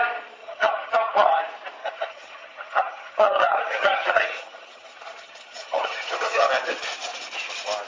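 Speech: a man's voice talking in short stretches, the words not made out, with quieter gaps between them.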